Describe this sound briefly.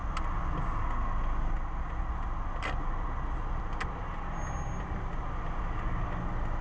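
Car cabin noise picked up by a dashcam.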